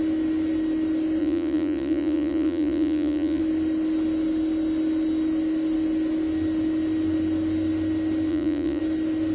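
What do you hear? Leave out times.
Bee vacuum motor running with a loud, steady hum at one pitch.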